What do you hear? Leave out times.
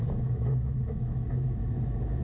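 A car driving through city traffic.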